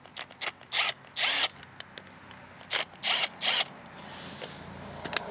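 Socket ratchet clicking in short runs as it backs out the two 7 mm screws on a small-engine carburetor.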